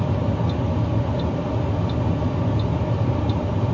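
Steady low rumble of a car heard from inside the cabin, with faint regular ticking about every 0.7 seconds.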